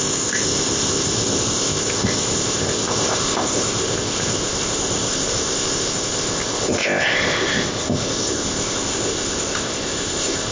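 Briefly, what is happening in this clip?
Steady high-pitched background hiss, with a few faint light clicks and taps from hands working on the frame.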